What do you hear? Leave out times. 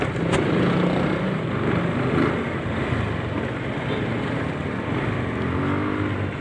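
Motorcycle riding in traffic: its engine runs steadily under road and wind noise, with other vehicles and horns sounding around it.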